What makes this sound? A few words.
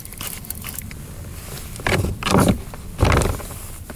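kayak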